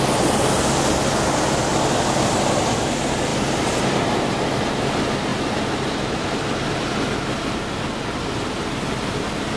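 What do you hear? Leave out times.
Helicopter cabin noise in flight.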